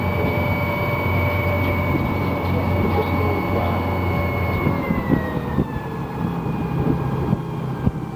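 Tour boat's engine running with a steady hum and a thin whine; the engine note drops in pitch about five seconds in.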